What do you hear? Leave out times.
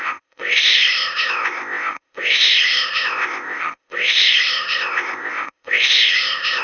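Cat meows and caterwauling, several falling calls in a row.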